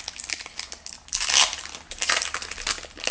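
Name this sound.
card pack wrapper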